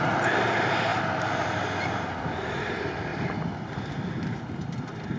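GAZ-66 truck's engine running as the truck drives along a snowy rut, growing fainter as it pulls away, with wind on the microphone.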